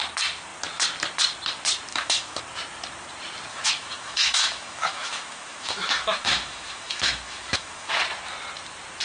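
Soccer ball being tapped and juggled with the feet, with shoes scuffing on concrete: a string of irregular sharp taps, several a second at first and sparser later, the loudest touches about four and six seconds in.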